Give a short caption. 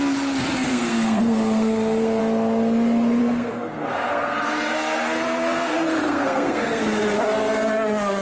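Hill-climb race car engine at high revs as a Citroën C2 race car takes a bend.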